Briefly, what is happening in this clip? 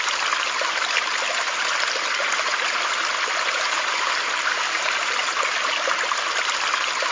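Water running steadily in a garden koi pond, an even, unbroken rush of moving water with no changes or pauses.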